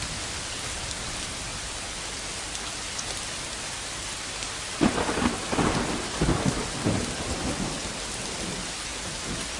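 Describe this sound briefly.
Thunderstorm: steady rain with two peals of thunder.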